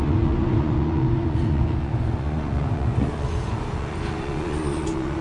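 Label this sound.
rumble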